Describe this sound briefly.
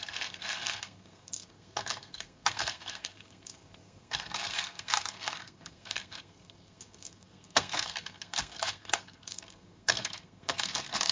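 Small plastic pony beads clattering and rattling as they are handled and sorted in a plastic tray, in bursts of many small clicks with short pauses between.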